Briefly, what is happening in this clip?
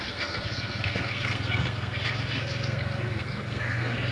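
Goat-yard background: scattered faint chirps of small birds over a steady low hum, with no clear goat bleat.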